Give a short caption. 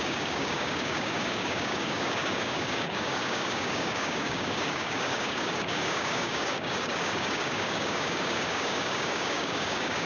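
Steady, loud wind noise buffeting the microphone of a phone carried along a road on a moving vehicle, with road and vehicle rumble underneath.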